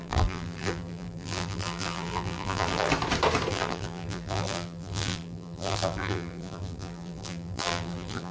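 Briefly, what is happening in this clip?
Plastic cling wrap pulled off its roll, torn on the box's cutter and pressed over a bowl of dough to seal out air: a run of irregular crackles and clicks.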